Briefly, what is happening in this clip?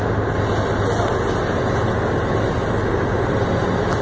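Tow truck engine running steadily with a constant low hum, muffled through a phone carried in a shirt pocket.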